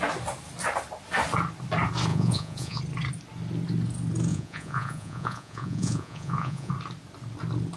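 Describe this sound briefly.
A cat crunching dry kibble from a stoneware bowl, many small crisp clicks, while purring in patches that stop and start.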